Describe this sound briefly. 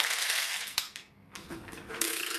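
Small gravel stones pouring and rattling onto a concrete floor and into the plastic bed of a toy dump truck, with sharp clicks of stones and toy excavator buckets.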